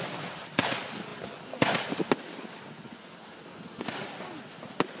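Aerial firework shells bursting: about six sharp booms spread unevenly over five seconds, the loudest right at the start.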